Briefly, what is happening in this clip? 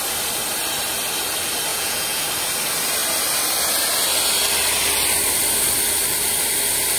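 Electric hand drill running steadily, spinning a propeller, with a steady high hiss from the motor and the moving air.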